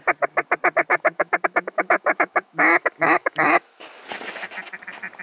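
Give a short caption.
Mallard duck call blown close by.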